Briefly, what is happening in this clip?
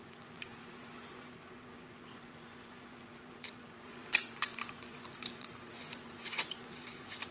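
Wet eating sounds from boiled crawfish being sucked and eaten off the fingers.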